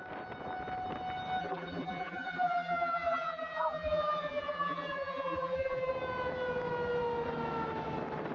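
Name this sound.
tornado siren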